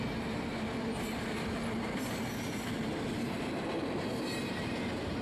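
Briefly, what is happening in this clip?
Double-stack intermodal well cars rolling past at speed: a steady, loud rumble of steel wheels on rail, with faint high-pitched wheel squeal coming and going.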